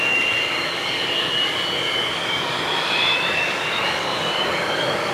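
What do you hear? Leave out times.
EA-6B Prowler's twin J52 turbojets running at taxi power as the jet rolls past.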